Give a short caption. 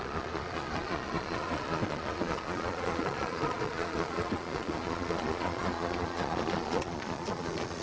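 Battle of Britain class steam locomotive 34053, a three-cylinder Bulleid Light Pacific, pulling away with a train: hiss of steam with strong, regular exhaust beats.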